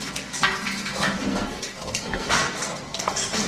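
Piglet squealing in a run of short, repeated cries as it is caught and held up by a hind leg.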